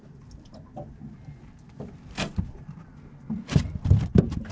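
Scattered clicks and knocks from hands handling a caught flathead and a soft plastic lure on a boat deck, with a sharp click about two and a half seconds in and a cluster of louder knocks near the end.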